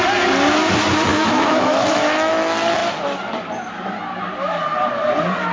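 Rally car engine at high revs with tyres skidding as the car slides through a bend. The engine note falls and the noise fades after about three seconds, and another car's engine comes in near the end.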